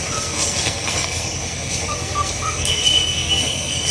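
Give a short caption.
A bird calling outdoors.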